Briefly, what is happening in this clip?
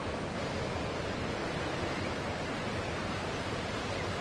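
Steady rushing surf noise.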